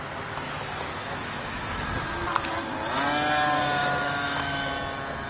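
Electric motor and propeller of a radio-controlled Cessna model plane whining in flight. The pitch climbs sharply about two and a half seconds in and the sound grows louder, then the pitch slowly sinks. A single sharp click comes just before the climb.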